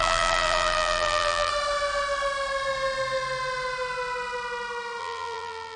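Siren-like wail closing an entrance theme: a multi-tone wail that has just risen, then slowly falls in pitch as it fades out, with a brief rise again near the end.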